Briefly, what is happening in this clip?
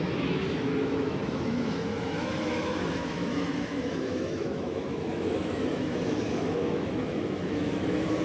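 A pack of winged sprint cars racing, their V8 engines running hard together in a steady, loud drone, with several engine notes rising and falling as the cars go through the turns.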